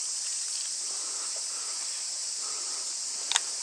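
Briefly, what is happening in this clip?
Steady high-pitched insect chorus.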